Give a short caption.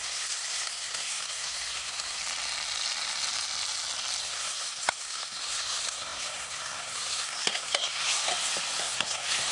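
Chopped aromatics sizzling in hot oil in a steel wok over a wood fire, a steady hiss with scattered pops.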